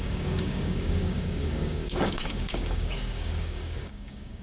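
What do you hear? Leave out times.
Click-type torque wrench ratcheting and clicking in short, sharp bursts, several times over, as connecting rod cap bolts are tightened to 3.5 kgf·m; the click marks the set torque being reached.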